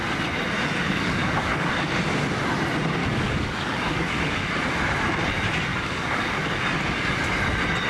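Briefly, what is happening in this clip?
Container freight train hauled by G class diesel-electric locomotives.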